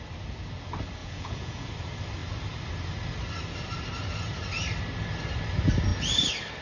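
JR Hokkaido KiHa 283 series diesel multiple unit pulling slowly into the station, its low engine and wheel rumble growing louder as it nears. Near the end there are two brief high squeals and a loud swell of rumble.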